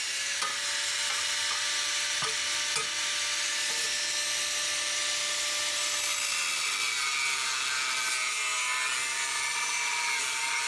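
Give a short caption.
Handheld angle grinder with a cut-off disc cutting through a metal pipe: a loud, continuous grinding screech, the motor's pitch dipping and recovering several times as the disc bites into the metal, with a few sharp clicks early in the cut.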